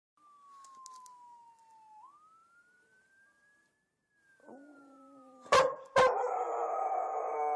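A faint siren wails with its pitch sliding down and up, then a dog howls along with it in one long howl from about four and a half seconds in. Two sharp knocks come just as the howl gets loud.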